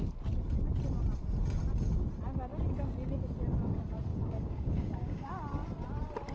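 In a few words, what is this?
wind noise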